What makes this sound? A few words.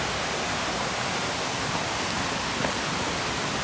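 waterfall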